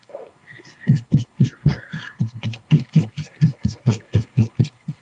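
Fingers working wet acrylic paint into a paper page on a tabletop: soft, quick rhythmic strokes, about four a second, starting about half a second in.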